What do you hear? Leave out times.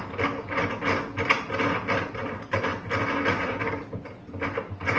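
Desk clamp of a North Bayou NB F80 monitor arm being adjusted and tightened by hand, with rapid clicking and rattling of its metal parts.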